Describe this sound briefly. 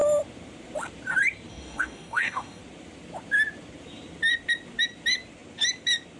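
African grey parrot whistling.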